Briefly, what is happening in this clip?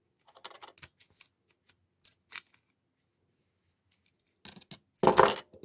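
Plastic clicks and scrapes from a Braun Series 5 electric shaver's housing as its battery and circuit-board unit is lifted and slid out. They come as scattered short clicks.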